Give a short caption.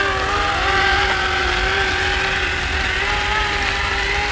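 Potensic Atom SE quadcopter's propellers and motors whining steadily.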